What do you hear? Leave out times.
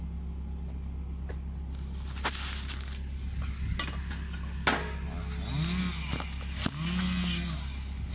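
Bobcat skid steer loader's diesel engine idling steadily.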